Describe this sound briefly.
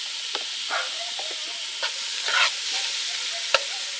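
Chopped onion and grated garlic sizzling as they sauté in vegetable oil in an aluminium pot, with a metal spoon clicking and scraping against the pan as it stirs.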